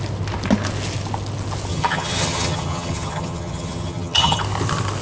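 A kitten's paws knocking and scrabbling on a cardboard box: a few light, separate knocks, the sharpest about three-quarters of the way through, over a steady low hum.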